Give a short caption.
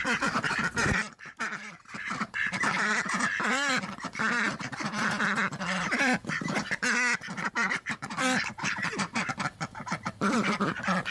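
A flock of domestic ducks, Indian Runners, Khaki Campbells and Buff Orpingtons, quacking and chattering almost without pause, many calls overlapping.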